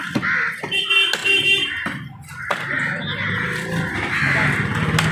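A large knife cutting into a big trevally (paarai) on a wooden chopping block, with three sharp knocks of the blade, over a steady background hubbub.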